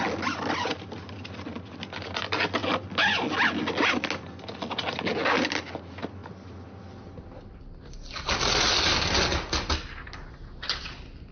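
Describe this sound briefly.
Zippers and fabric panels of an Echolac hard-shell carry-on suitcase being handled.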